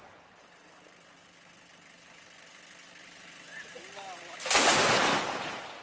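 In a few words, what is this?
machine gun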